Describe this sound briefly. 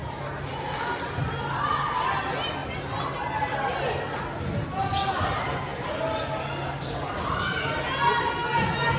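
A volleyball bouncing a few times on a hardwood gym floor, with players and spectators chattering, in a large echoing gym.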